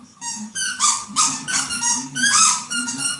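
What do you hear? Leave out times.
A small dog chewing a squeaky toy, setting off rapid runs of short, high-pitched squeaks.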